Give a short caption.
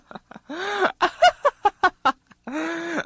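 A woman laughing hysterically and without letup.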